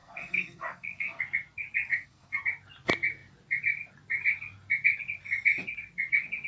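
Female quail calling: a rapid run of short, high chirping notes in quick clusters, several a second, with a single sharp click about three seconds in.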